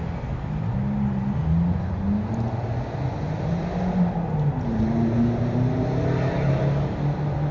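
Road traffic: car engines running and passing, their low pitch rising and falling.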